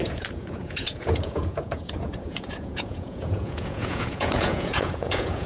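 Metal climbing hardware clinking and jangling: a run of sharp separate clicks, busier near the end.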